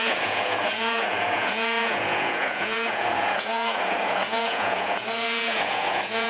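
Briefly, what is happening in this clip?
Electric immersion hand blender running in a tall plastic beaker of thick egg-and-oil sauce.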